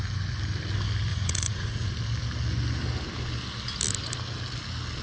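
Baitcasting reel's drag buzzing briefly, twice, as a big hooked fish pulls line off, over a steady low hum.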